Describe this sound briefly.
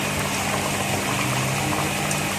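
Hot oil in a kadai sizzling and bubbling steadily as pakoras of gram-flour batter with spinach, potato and onion deep-fry, more batter being added by hand.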